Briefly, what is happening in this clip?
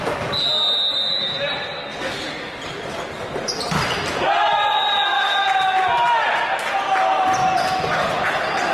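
Indoor volleyball play in a large, echoing gym: a volleyball struck with sharp hits, players' voices calling out during the rally, and short high squeaky tones.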